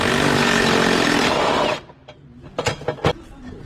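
Milwaukee FUEL cordless power tool running for about two seconds as it spins a socket on an undertray bolt, then stopping. A few sharp metallic clicks and clanks follow.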